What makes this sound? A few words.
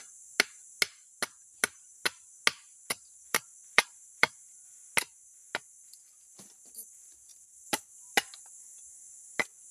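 wood chopping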